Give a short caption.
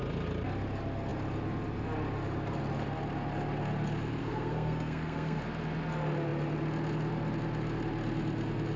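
Old tractor's engine running steadily while it pushes a manure scraper along a concrete barn alley.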